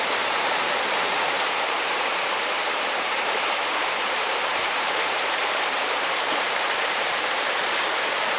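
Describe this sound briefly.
River water rushing over shallow riffles and through a logjam, a steady loud rush.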